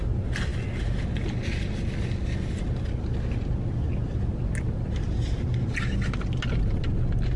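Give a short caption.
Steady low rumble of a car running, heard from inside the cabin, under scattered crackles and clicks of eating and handling a plastic drink bottle.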